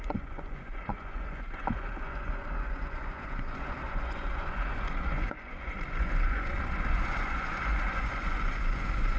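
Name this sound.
wind and tyres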